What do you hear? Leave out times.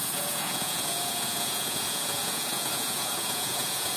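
Large vertical band saw running steadily while ripping lengthwise through a thick, weathered timber beam salvaged from an old house.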